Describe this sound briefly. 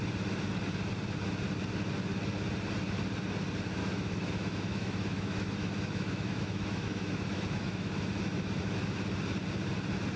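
De Havilland Canada DHC-2 Beaver seaplane's engine and propeller droning loud and steady in cruise, heard from inside the cabin.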